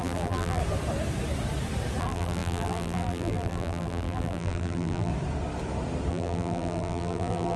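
Street traffic with a steady low rumble. From about four and a half seconds in, a vehicle engine climbs slowly in pitch as it accelerates, and faint voices come and go.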